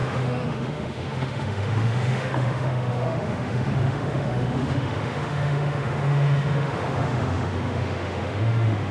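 Steady city road traffic: a continuous wash of passing car and truck engines, with a low engine hum that rises and falls.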